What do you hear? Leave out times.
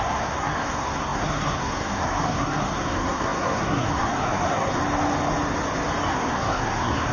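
Steady outdoor background hiss, even and unbroken, with a few faint short high chirps now and then.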